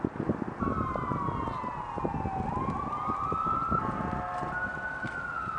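A siren sweeps down in pitch and back up, then holds several steady tones together, over low buffeting noise.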